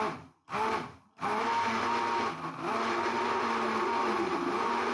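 Stick blender blending pear pieces and water in a plastic jug: two short pulses, then the motor runs steadily.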